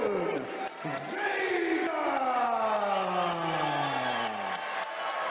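A ring announcer's long, drawn-out shout, its pitch falling slowly for about four seconds after a shorter call near the start, with a crowd cheering beneath it.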